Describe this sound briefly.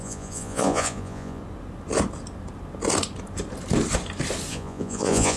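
Box cutter slitting the packing tape on a cardboard parcel: a series of short, irregular scratching and crackling strokes of blade, tape and cardboard.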